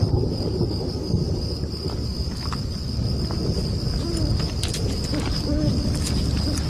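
Night-time ambience: a steady high insect trill over a low rumble, with a few soft low hoots in the second half.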